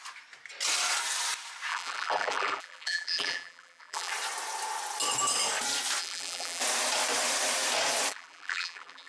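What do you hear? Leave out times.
Washing up at a stainless-steel kitchen sink: tap water running in two long spells, with dishes and cutlery clinking and knocking against the sink.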